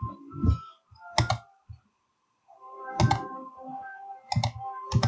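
Computer mouse clicking several times, sharp single clicks spaced a second or so apart.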